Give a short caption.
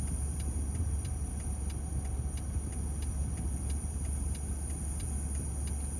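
Low road and engine rumble of a car in city traffic, heard from inside the cabin. It starts light while the car waits at a light and grows heavier as the car moves off and drives on.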